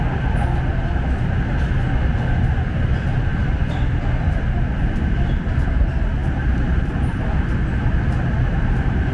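Steady running rumble and hum of an SRT Red Line electric commuter train in motion, heard from aboard the train.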